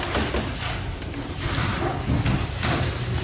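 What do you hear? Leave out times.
Irregular wooden knocks and clunks as an organist sets up at the pipe organ's console, over a steady low hum.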